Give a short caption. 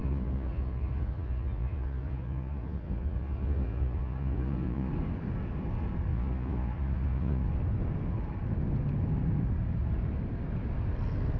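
Ride-along sound from an electric mountain bike on the move: a steady rumble of wind on the microphone and tyre noise, with motor traffic passing.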